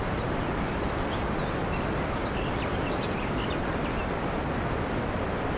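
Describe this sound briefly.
Steady outdoor ambience.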